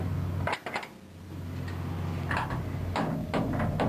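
Steel cab door of an old blast drill being opened: a sharp metallic clank under a second in, then a quick run of knocks and clatters near the end as someone climbs into the cab. A steady low drone runs underneath and drops away briefly after the first clank.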